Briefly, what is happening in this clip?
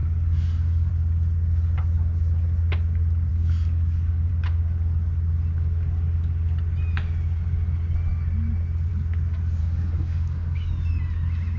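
Steady low drone of an idling engine throughout.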